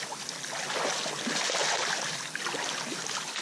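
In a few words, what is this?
lapping waves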